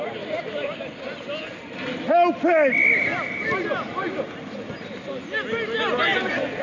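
Shouts and calls from players and touchline spectators at a youth rugby match, with one louder shout about two and a half seconds in.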